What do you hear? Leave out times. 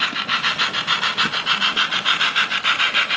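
On30 model Forney steam locomotive running on the layout track, giving a steady, fast, even rhythmic pulsing.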